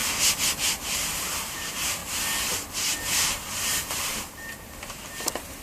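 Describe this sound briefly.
A tissue wiping over the plastic casing of a PS3 Super Slim in repeated dry rubbing strokes.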